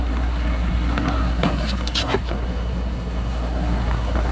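Steady low rumble of a car's engine and road noise, heard from inside the cabin in slow traffic, with a few short clicks about two seconds in.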